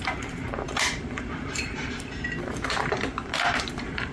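A few faint, sharp clicks and taps from hands working shredded cheddar out of a glass bowl and over a foil baking pan, with quiet handling in between.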